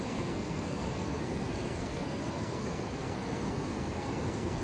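Ocean surf breaking on a rocky shore: a steady, unbroken rushing of water.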